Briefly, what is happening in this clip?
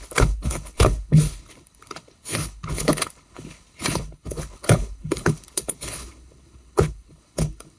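Thick white slime being squeezed, folded and pressed by hand, giving dense runs of small crackling clicks and pops, with short pauses between handfuls.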